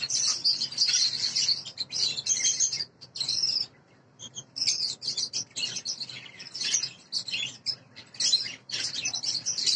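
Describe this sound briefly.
Masked lovebirds (green personata) chattering: a near-continuous stream of rapid, high-pitched chirps.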